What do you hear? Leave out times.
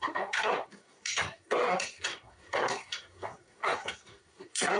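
Hoover front-loading washing machine drum turning.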